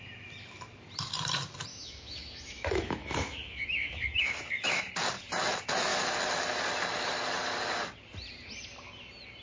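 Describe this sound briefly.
Birds chirping in short repeated series.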